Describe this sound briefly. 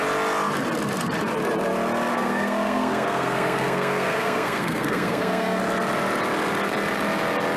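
Classic Porsche 911's air-cooled flat-six engine heard loud from inside the cabin under hard acceleration on track.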